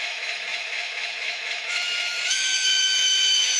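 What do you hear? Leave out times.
ESU LokSound V4.0 sound decoder in a model SBB Bm 6/6 diesel locomotive, playing its diesel engine running sound through the model's small speaker.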